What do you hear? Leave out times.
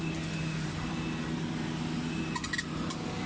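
Hitachi Zaxis 350 LCN excavator's six-cylinder diesel engine running steadily with an even hum, with a few short sharp clicks or knocks.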